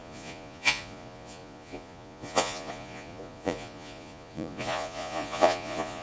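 Oiled, seasoned potato wedges being laid one by one onto a baking pan by hand, giving soft scattered taps about a second apart. Between about four and a half and six seconds in, a hand rummages through the wedges in a plastic bowl, making a brief run of small clatters.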